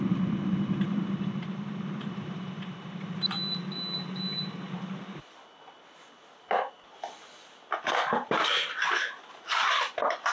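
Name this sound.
electric kettle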